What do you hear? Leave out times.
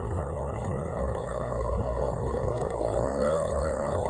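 Motor and propeller of a large RC aerobatic airplane running hard as it flies low.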